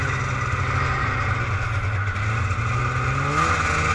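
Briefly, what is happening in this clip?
Old Polaris 450cc snowmobile's two-stroke engine running under way, its pitch rising and falling again and again as the throttle is opened and eased, over a steady hiss.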